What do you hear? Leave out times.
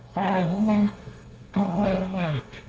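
Shetland sheepdogs growling in play.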